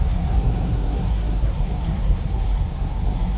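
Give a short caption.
Kitfox light aircraft's engine and propeller droning steadily in cruise, heard from inside the cockpit.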